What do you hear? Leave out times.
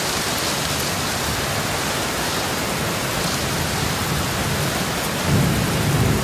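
Steady rain falling.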